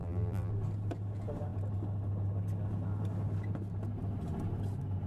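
Nissan Diesel PKG-RA274KAN city bus's diesel engine idling steadily with a deep, even drone.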